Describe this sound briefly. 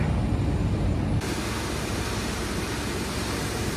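Tinplate can-making machinery running.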